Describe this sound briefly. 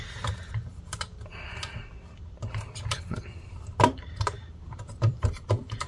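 Plastic shell of a Maxtor OneTouch III external hard drive enclosure clicking and creaking in irregular taps as hands flex and pull at it, its snap-fit clips still holding.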